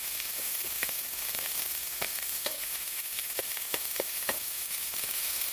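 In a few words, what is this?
frying food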